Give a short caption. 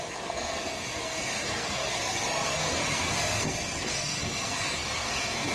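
Steam locomotive drawing a passenger train into a station, its steam hiss and running noise growing louder as it nears.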